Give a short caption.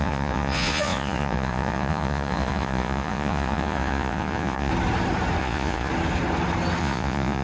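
Mack dump truck's diesel engine running steadily while the raised dump bed comes down.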